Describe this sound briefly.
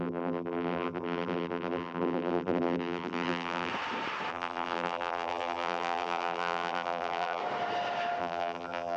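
Boeing 777-300ER's twin GE90 turbofans at take-off thrust.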